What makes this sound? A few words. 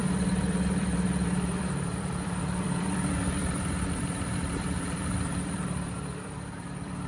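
tractor engine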